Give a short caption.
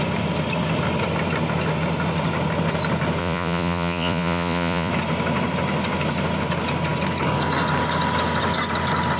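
Hitachi hydraulic excavator working under load, its diesel engine running with a steady high hydraulic whine as the arm swings and shakes a large stump.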